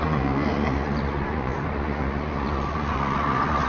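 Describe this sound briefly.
Steady rumble of road traffic, with a faint steady hum.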